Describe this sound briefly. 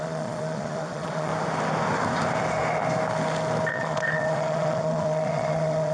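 Steady electrical hum under rustling and a few clicks as the body-worn camera and the officer's gloved hands move.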